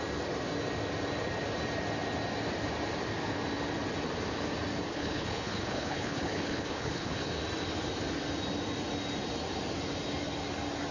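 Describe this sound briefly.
Steady jet engine noise from a KC-10 Extender tri-jet tanker's turbofans at taxi power, with a low hum that keeps breaking off and returning.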